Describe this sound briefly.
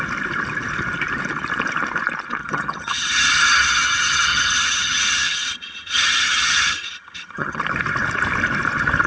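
Scuba diver breathing through a regulator underwater.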